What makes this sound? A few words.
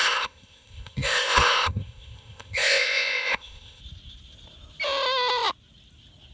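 watercock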